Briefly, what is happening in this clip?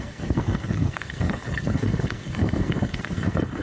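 Hurricane wind buffeting the microphone with rain, and a pickup truck passing on the flooded road.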